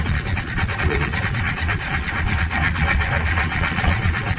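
Colourless blender pencil rubbed rapidly back and forth on paper, burnishing layered coloured pencil: a faint, fast scratching.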